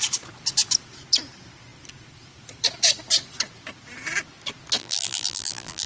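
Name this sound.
monkey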